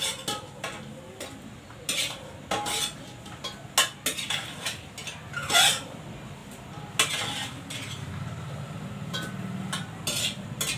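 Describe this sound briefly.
A metal ladle repeatedly clinking and scraping against steel pots as cooked chicken is spooned into masala frying in the pot, with a sizzle underneath.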